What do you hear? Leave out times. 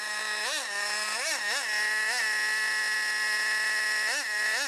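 Traxxas Revo RC monster truck's 2.5 cc nitro engine revving up and down in quick bursts as it drives.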